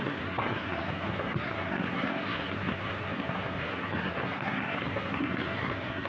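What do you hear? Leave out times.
Steady hiss with faint crackles and clicks from an old optical film soundtrack.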